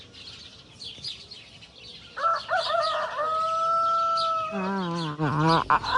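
Small birds chirping, then a rooster crows about two seconds in with one long held note.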